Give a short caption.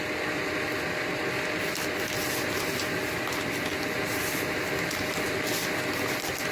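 Steady mechanical hum with a faint steady tone, like a fan or motor running, with scattered light ticks and crinkles of newspaper as chapatis are torn apart by hand.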